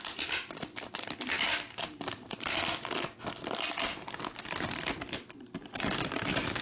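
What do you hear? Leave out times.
Gold foil trading-card pack wrapper being peeled open and crinkled by hand.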